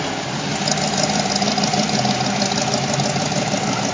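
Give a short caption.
Yellow Ford roadster hot rod's engine running steadily at low speed as the car rolls slowly past.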